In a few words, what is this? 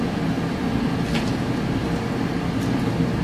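hum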